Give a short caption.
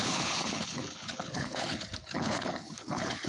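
Large woven plastic tarpaulin being lifted, shaken and dragged over the ground, rustling and crinkling with many sharp crackles.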